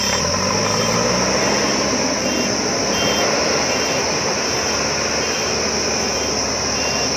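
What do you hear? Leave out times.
JCB backhoe loader's diesel engine working under load, its revs rising and falling as it pushes and moves soil. A steady high chirring of insects runs throughout.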